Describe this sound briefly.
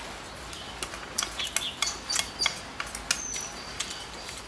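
Close-up eating sounds: wet chewing and lip smacks, with wooden chopsticks clicking and scraping against the bowl. A few short high chirps come through now and then.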